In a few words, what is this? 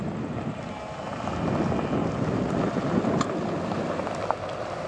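car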